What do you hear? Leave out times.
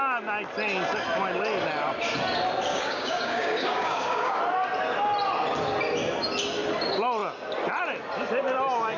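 Indoor basketball game: a ball bouncing on a hardwood court amid the voices of players and spectators, echoing in a large gym.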